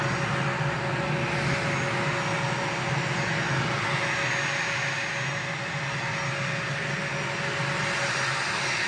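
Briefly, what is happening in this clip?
A-10 Thunderbolt II jet engines running steadily, a loud, even jet noise with steady tones.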